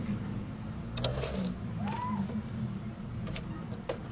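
Handfuls of coco peat substrate dropped and pressed into a clear plastic jar: soft rustling with a few light taps on the plastic, over a steady low background hum.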